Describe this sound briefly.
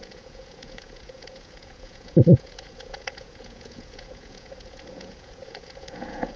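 Underwater ambience heard through a diving camera: faint scattered crackling clicks over a steady low hum.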